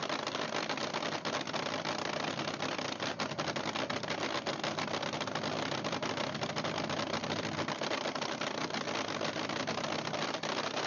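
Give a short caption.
Supercharged nitromethane-fuelled AA/fuel altered drag racing engine idling steadily with its crackling nitro cackle.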